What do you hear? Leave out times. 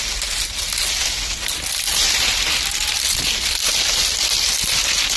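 Dry palm fronds rustling and crackling as they are pulled apart and handled.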